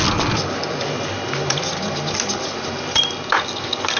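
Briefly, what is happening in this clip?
Ratchet wrench clicking in short runs and steel tools clinking against the engine as the water pump bolts are undone.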